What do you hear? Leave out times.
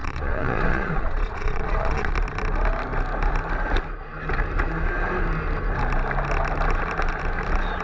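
Mk2 Ford Escort rally car's engine at speed, heard from inside the cabin, its revs rising and falling over and over as it is driven hard.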